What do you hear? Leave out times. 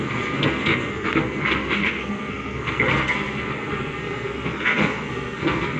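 Hyundai 245LR long-reach excavator working: the diesel engine and hydraulics run steadily, with frequent irregular knocks and clanks over it.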